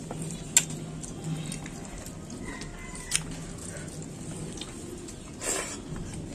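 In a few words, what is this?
rooster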